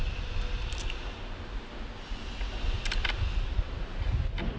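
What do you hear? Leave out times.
Brass threaded fittings of a pressure-washer lance clinking and clicking together in the hands as they are unscrewed and handled: a couple of sharp metallic clicks.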